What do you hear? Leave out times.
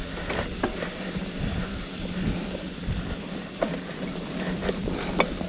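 Mountain bike rolling over a dirt trail: a continuous rumble with frequent rattles and knocks, and a steady low hum underneath.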